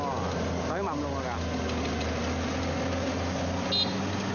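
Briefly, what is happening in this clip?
Kubota DC70 Pro combine harvester's diesel engine running steadily under load as it harvests and crawls on tracks through soft, muddy rice paddy.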